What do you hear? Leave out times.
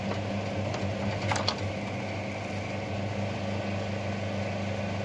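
Electric motor and hydraulic pump of a homemade electric mini excavator running with a steady low hum. A few sharp cracks and knocks come through as the root ripper tears into soil and roots.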